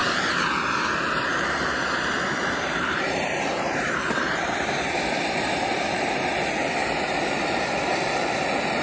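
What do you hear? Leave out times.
Hand-held gas torch burning with a steady hiss while it heats an oxalic acid vaporizer pipe. The sound wavers as the flame is swept over the pipe.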